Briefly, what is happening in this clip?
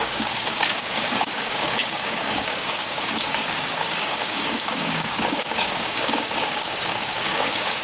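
Steady rain falling at night during a thunderstorm spell: an even hiss with many small, scattered drop ticks.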